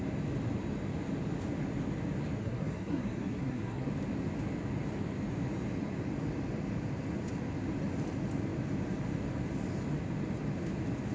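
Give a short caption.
Steady airliner cabin noise on a night landing approach: jet engines and rushing airflow as an even low rumble, with a faint steady whine above it.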